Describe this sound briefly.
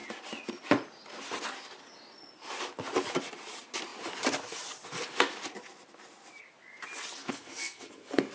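Cardboard brake-rotor box being handled and opened.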